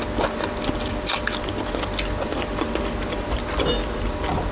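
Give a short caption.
Close-up chewing of a person eating boiled pork, rice and water spinach by hand, with many short wet smacks and clicks scattered throughout.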